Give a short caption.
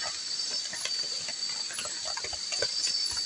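Steady high-pitched chirring of night insects, with scattered light clicks and knocks as river stones are set in place for a makeshift hearth.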